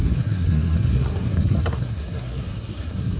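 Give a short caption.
Wind buffeting the microphone over the engine and road noise of a Honda CB150R single-cylinder motorcycle being ridden along a road.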